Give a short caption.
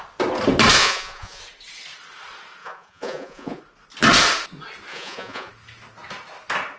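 Irregular knocks, thumps and handling noises of wooden crown molding being held up and pressed into place at a ceiling corner.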